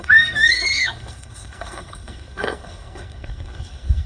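A young child's short, high-pitched squeal lasting under a second, rising then holding; after it, low wind rumble on the microphone.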